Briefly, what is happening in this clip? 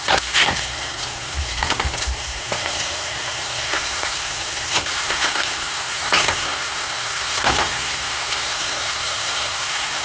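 Potato and ground-beef patties sizzling in shallow oil in a nonstick frying pan, a steady hiss. A spatula taps and scrapes against the pan several times as the patties are turned.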